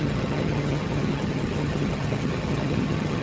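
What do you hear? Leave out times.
Ford F-150's 5.4 L Triton V8 idling with a steady, even drone.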